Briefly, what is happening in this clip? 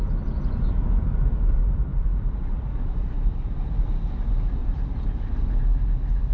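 A car driving along, a steady low rumble of engine and road noise.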